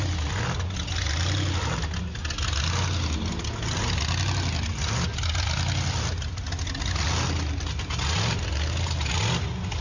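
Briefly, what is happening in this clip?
Several rat-rod V8 engines with open exhaust headers running at low speed as the cars roll by, a deep, uneven rumble with occasional throttle blips.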